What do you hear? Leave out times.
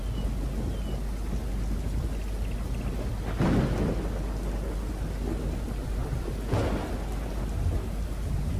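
Steady low hum under an even rushing noise, with a few louder rumbling swells.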